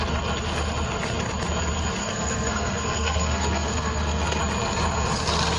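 RC rock crawler driving slowly over rock: a steady low hum from its electric motor and geared drivetrain, with scattered small clicks of the tyres and chassis on stone.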